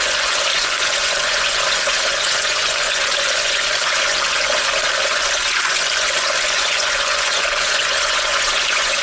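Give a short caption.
Small brook flowing: steady running water with fine trickling.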